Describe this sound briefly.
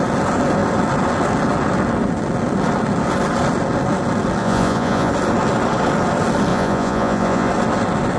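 Handheld gas torch burning with a steady hiss, its flame held on a steel chainsaw exhaust deflector to burn carbon off it.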